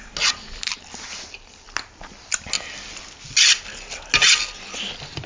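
Close-miked eating sounds from a mukbang: chewing and biting on chowmein noodles and buff meat, with irregular wet clicks and smacks. Two louder bursts come about three and a half and four and a half seconds in.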